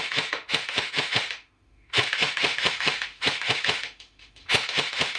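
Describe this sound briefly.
Heckler & Koch HK416C airsoft rifle fired rapidly on semi-auto.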